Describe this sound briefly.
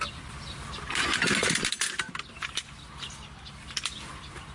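Rusty scrap car parts, such as shock-absorber struts, brake discs and coil springs, being shifted and knocked together. The metal clinks and knocks come irregularly, with a few longer stretches of rattling and scraping.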